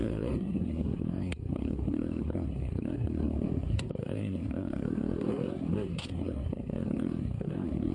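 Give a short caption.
KTM 305 SX-F four-stroke single, an HT Racing big-bore engine, revving up and down again and again under throttle on tight trail, heard close from the onboard camera. Sharp clicks and knocks come through here and there.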